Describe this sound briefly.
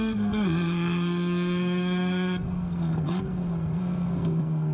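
Mazda Miata race car's four-cylinder engine heard onboard, pulling up through the revs.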